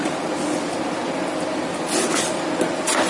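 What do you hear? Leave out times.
Knife cutting a tomato on a plastic cutting board.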